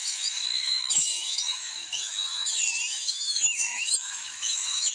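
DeWalt 20-volt cordless 4½-inch angle grinder with a toothed wood-cutting saw blade, running and cutting into a tree limb about 2½ inches thick. Its high motor whine sags in pitch several times as the blade bites into the wood, then recovers.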